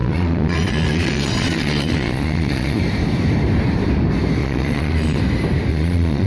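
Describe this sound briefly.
Freight train's hooded coil cars rolling past at a grade crossing: a steady low rumble of wheels on rail.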